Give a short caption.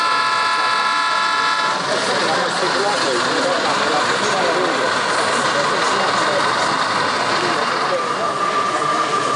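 Exhibition-hall crowd chatter.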